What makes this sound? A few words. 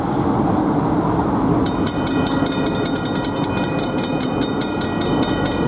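crossing bell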